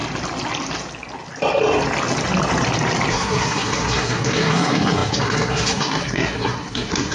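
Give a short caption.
Chicken curry gravy simmering and bubbling in a pan.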